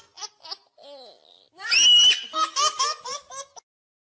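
A young child laughing hard in quick runs of 'ha-ha-ha' pulses, about six a second, with a very high squeal opening the second run; the laughing stops abruptly a little over three seconds in.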